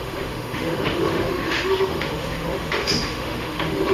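Classroom room noise: a faint murmur of voices with scattered light clicks and taps, and one sharper click about three seconds in.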